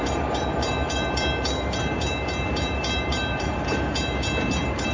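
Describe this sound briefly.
Freight train's boxcars rolling past, a steady rumble and rattle of steel wheels on the rails with faint high ringing tones over it.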